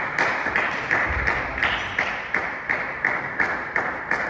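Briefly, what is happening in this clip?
Table tennis balls clicking off tables and bats. Irregular hits come first.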